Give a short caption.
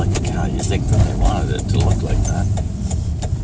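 Inside a moving car: a steady drone of engine and tyres.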